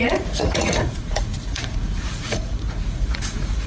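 Light clicks and handling noise as nylon webbing and metal parts are set into a hand-operated snap press, ready for punching a hole, with one sharper click almost two seconds in.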